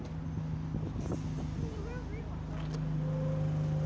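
Alexander Dennis Enviro200 single-deck bus's diesel engine running at a stop, a steady hum that grows louder as the bus is boarded, with a few short clicks and a higher tone joining near the end.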